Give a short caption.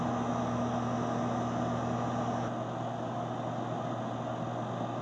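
Steady fan noise and electrical hum of the running PDP-12 minicomputer, with a constant low hum tone.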